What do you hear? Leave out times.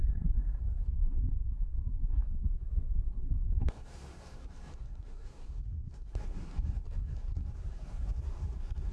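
Heavy wind rumble on the microphone from a motorboat running at speed across a lake.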